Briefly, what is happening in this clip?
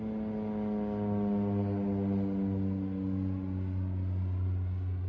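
Crop-dusting airplane's engine and propeller droning, fading as it flies off.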